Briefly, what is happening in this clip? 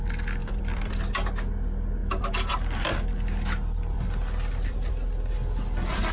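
Hinged wooden stairs being lifted open by hand, a few separate knocks and scrapes of wood, over a steady low hum.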